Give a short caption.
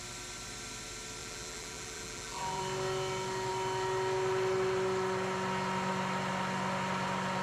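Sherline mill's spindle motor running steadily.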